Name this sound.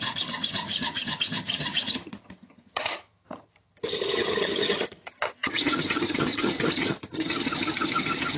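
air saw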